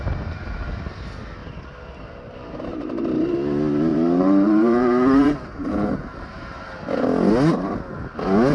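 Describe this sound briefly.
Honda CR125R two-stroke motocross engine, ridden hard: repeated bursts of revving that climb in pitch and cut off sharply as the throttle is chopped.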